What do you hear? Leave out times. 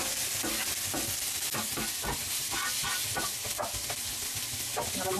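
Onions, green peas and spices sizzling in oil in a nonstick frying pan while a wooden spatula stirs them, with frequent light clicks and scrapes of the spatula against the pan.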